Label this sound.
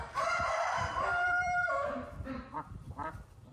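chicken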